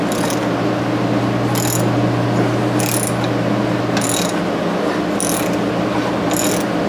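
A ratchet handle turning a hand reamer through the brass bore of a Maytag 92 engine's connecting rod clamped in a vise. The ratchet's pawl clicks in a short burst on each back-swing, seven times, about every second and a bit, as the reamer takes material off the brass.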